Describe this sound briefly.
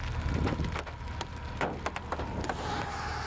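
Gusty wind rumbling on the camera microphone, with scattered sharp clicks and knocks.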